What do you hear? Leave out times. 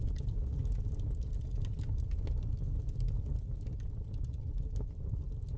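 Wood campfire burning, with frequent irregular sharp crackles and pops over a steady low rumble of flames.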